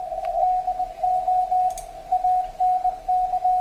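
Morse code (CW) signal on the 40-metre amateur band, received in CW mode on a software-defined radio: a single steady tone keyed on and off in dots and dashes over faint receiver hiss.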